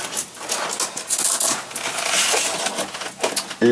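Velcro straps being pulled open with a scratchy tearing noise, mixed with light clicks and knocks as an airsoft rifle replica is freed and lifted out of its case.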